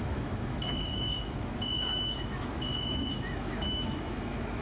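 Metro train door warning beeps: four high, even beeps about one a second, sounding as the doors are about to close. Underneath is the steady low hum of the stopped train.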